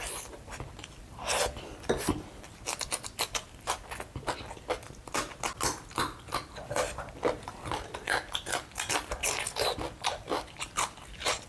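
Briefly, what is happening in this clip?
A person eating, with irregular crunches and wet chewing and biting sounds close to the microphone, going on throughout.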